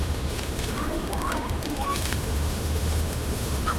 Springbrunnen vor dem Bundeshaus
Springbrunnen, Bundeshaus, Bundesplatz, Juchzger durch die Wasserfontänen, urbane Geräusche, verspielte Atmosphäre bei warmem Wetter
10 June 2011, ~17:00